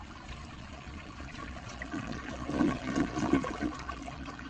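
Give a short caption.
1955 Eljer Duplex toilet flushing.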